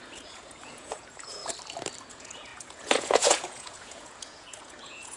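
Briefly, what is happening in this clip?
Stream water trickling, with several short splashes.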